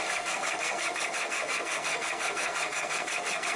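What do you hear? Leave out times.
Four-head laser cutting machine running as it cuts clear acrylic sheet: a steady machine noise made of rapid, evenly repeating pulses that hold at the same level throughout.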